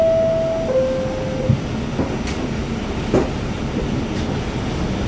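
R44 subway car's descending two-tone door chime, then a few knocks as the doors shut. Near the end a whine starts rising in pitch as the train begins to move off.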